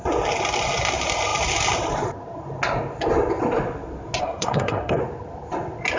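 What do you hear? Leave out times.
Small metal parts of an RDA vape atomizer being handled.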